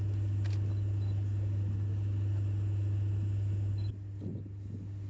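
A steady low engine hum, which drops to a quieter level about two-thirds of the way through.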